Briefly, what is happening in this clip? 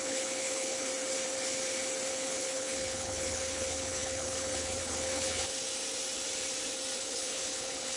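Abrasive blasting in a sandblast cabinet: a steady hiss of air and grit from the blast nozzle on the knurled metal parts of a tap reseating tool, with a steady hum underneath.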